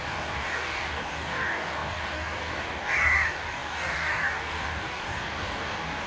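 Harsh bird calls, four short calls with the loudest about three seconds in, over a steady background hum.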